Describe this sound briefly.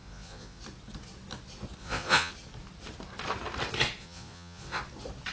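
Cats shifting about in and against a torn cardboard box, making faint, scattered rustles and scratches on the cardboard.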